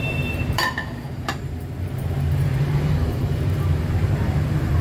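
Kitchen sounds at a gas stove: a sharp clink with a brief ring about a second in and a lighter click half a second later, over a steady low rumble.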